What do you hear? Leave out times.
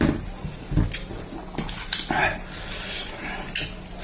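Close-up mukbang eating sounds: a person chewing and smacking on mouthfuls of rice and smoked pork, with many short, faint clicks of wet mouth noise and fingers mixing rice in a steel plate.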